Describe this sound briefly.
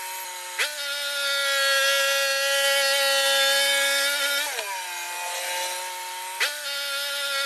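Norwood portable bandsaw mill sawing a pignut hickory log.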